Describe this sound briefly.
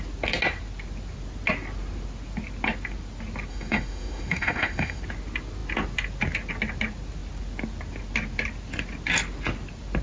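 Perplexus Star Wars Death Star 3D maze ball being turned in the hands: its marble rolling and clicking against the plastic tracks inside the clear sphere. The sound is faint, irregular small clicks and taps.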